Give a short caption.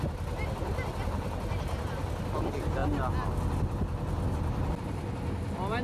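A boat's engine running steadily under way, a deep continuous drone, with brief scattered voices over it.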